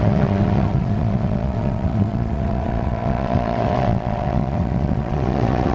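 Motorboat engine running steadily at speed while towing water skiers, with wind buffeting the microphone.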